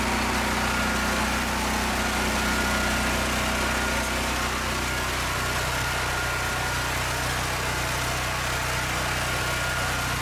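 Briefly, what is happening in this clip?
Gasoline portable generator started with its key.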